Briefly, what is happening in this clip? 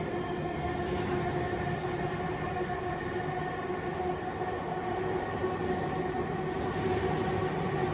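A Tobu 50050 series electric train runs through an underground station platform without stopping. Its rumble grows as it approaches.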